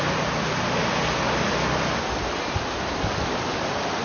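Steady rushing noise of a river in flood under heavy rain, a little quieter from about two seconds in.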